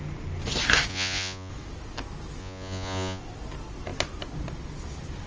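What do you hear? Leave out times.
Embroidery thread being pulled through cross-stitch fabric in several short hissing pulls, with a few light clicks, over a low steady hum.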